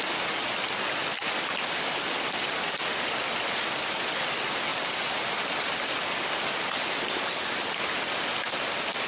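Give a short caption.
Steady high-pitched buzz of insects.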